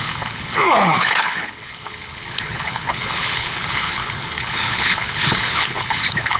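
A man's wordless groan, falling in pitch, about half a second in, then a few light clicks and knocks from handling on a boat deck, over steady wind noise on the microphone.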